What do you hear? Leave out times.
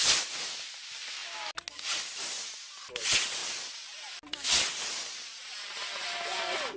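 Model rocket motors firing one after another, about four launches.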